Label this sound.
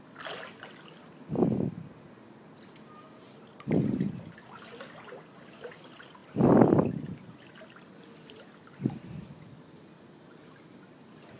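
water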